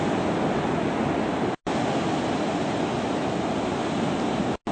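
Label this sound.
ocean waves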